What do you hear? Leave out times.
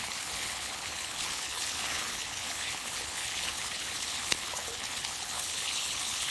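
Pan of nettles and wood ear mushrooms with garlic and onion frying over a campfire: a steady sizzle.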